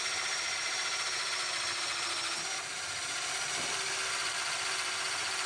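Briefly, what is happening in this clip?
Cordless 18 V electro-hydraulic self-piercing rivet gun running its motor-driven hydraulic pump while it sets rivets in aluminium plates.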